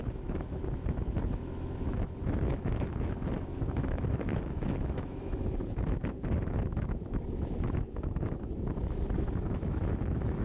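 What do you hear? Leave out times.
Heavy wind buffeting on the microphone of a camera riding on a moving Vespa LXV 150 scooter, with the scooter's single-cylinder four-stroke engine running underneath.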